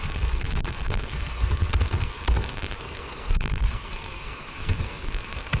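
Irregular keystroke clicks from a computer keyboard, the sharpest about two and a half seconds in, over a loud low rumble and a faint steady high whine.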